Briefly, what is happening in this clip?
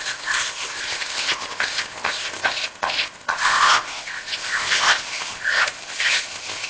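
Steel hand trowel drawn over fresh, wet concrete in repeated strokes, a rasping scrape with each pass as the slab surface is finished by hand.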